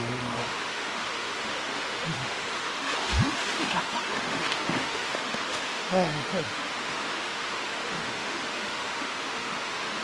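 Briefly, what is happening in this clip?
Shallow stream running steadily over rock slabs.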